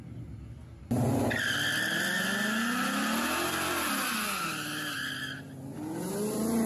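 Ford Mustang GT's 5.0 V8 doing a burnout: the rear tyres squeal steadily for about four seconds while the engine revs rise and fall. The squeal starts abruptly about a second in, after a quieter low rumble, and stops about five seconds in as the engine revs up again.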